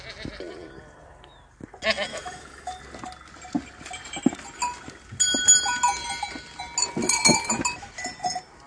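Herd of Alpine goats crowding in a pen, their bells clinking and clanking in quick, irregular strokes that start about two seconds in after a quieter start.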